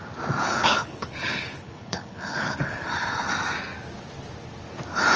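A hungover woman's heavy, breathy exhalations and sighs as she is helped to sit up in bed: three breaths, the last and loudest near the end.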